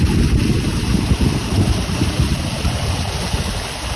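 A strong stream of water gushing from an irrigation pipe outlet and pouring onto a person's head and shoulders, splashing loudly into a muddy channel; a loud, steady rushing with a deep, churning low end.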